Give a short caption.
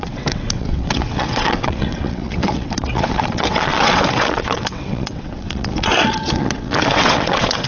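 Split-log wood fire crackling with many sharp pops, under wind rumbling on the microphone.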